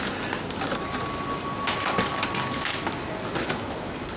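Wicker strands crackling and clicking as they are twisted together and pushed down into the basket's woven rim. A thin steady tone sounds for about two seconds in the middle.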